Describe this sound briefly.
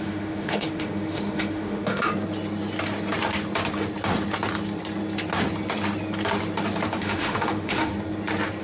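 Scattered sharp clicks and taps from a plastic spice shaker's flip cap and a plastic mixing bowl as raw fish pieces are seasoned and turned by hand, over a steady low hum.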